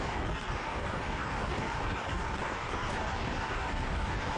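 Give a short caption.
Steady loud rush of wind and road noise from a moving car, heard on a phone's microphone.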